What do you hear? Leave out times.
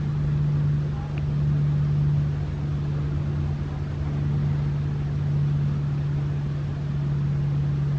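Steady low hum of an engine running, swelling and easing slightly in loudness.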